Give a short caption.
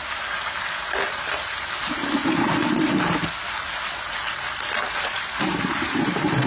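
Food sizzling as it fries, with scattered clicks and knocks.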